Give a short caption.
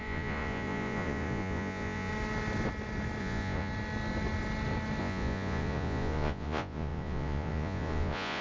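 Strong wind buffeting the microphone of a camera riding on a Bixler RC glider, over a steady hum from the plane's electric motor and pusher propeller.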